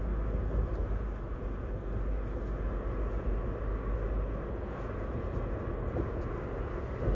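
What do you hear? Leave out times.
Steady low road and engine rumble of a car driving, heard from inside the cabin, with a few brief louder bumps along the way.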